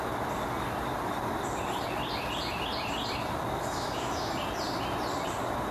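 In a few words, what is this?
songbird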